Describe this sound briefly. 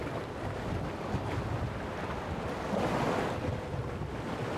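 Rough sea breaking and rushing along the side of a sailboat under way in a strong breeze, with wind buffeting the microphone.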